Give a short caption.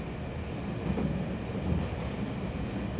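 Taiwan Railways Fu-Hsing-class passenger coach running at speed, heard from inside the carriage: a steady rumble of wheels on rail with occasional clicks.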